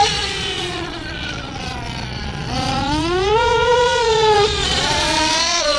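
Small two-stroke nitro engine of an RC buggy running at a high pitch, its pitch rising and falling several times as the throttle is opened and eased. This is the high-pitched sound of an engine tuned too lean.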